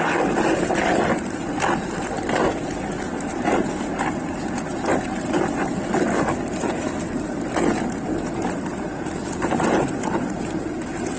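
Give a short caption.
Electric butter churn running: its motor hums steadily while the stainless steel drum churns diluted yogurt with ice water into butter.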